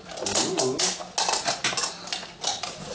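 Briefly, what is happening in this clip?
Irregular clicks and taps of plastic milk bottles and craft tools being handled on tables.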